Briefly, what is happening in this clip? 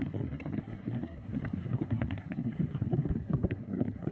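Several horses galloping on dirt.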